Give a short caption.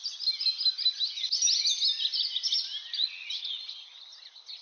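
Birds singing in the countryside, a chorus of small songbirds with rapid trills and chirps.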